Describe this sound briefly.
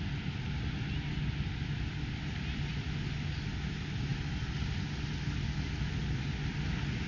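Steady outdoor beach ambience: ocean surf washing in and wind on the microphone, a continuous low rumble and hiss with no distinct events.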